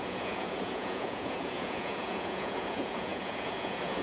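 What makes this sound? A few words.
freight train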